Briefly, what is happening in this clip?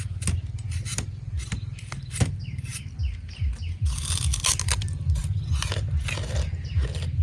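A machete blade shaving the hard rind off a short piece of sugarcane in irregular scrapes and cracks, strips of rind tearing away. In the last part, a person biting and chewing the peeled sugarcane.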